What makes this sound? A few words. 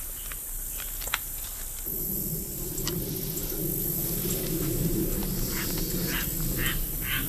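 bird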